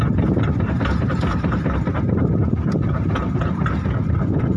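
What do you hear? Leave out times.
Small wooden fishing boat's engine running steadily while the boat is underway on the sea.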